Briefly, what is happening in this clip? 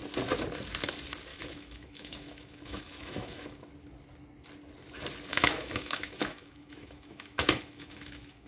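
Bubble wrap being unwrapped by hand: plastic crinkling in irregular bursts.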